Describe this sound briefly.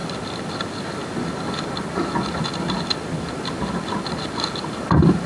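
Valk 3 speedcube being turned fast, a faint rapid clicking and clattering of its plastic layers.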